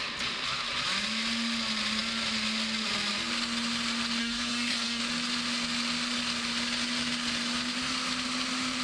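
Countertop blender running steadily, blending apples with their peel, egg yolks and water into a liquid mixture. Its motor pitch rises a little about a second in, holds steady, then drops as it switches off near the end.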